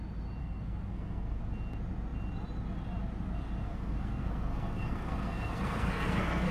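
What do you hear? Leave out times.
Road traffic heard from inside a car: a steady low engine and road rumble.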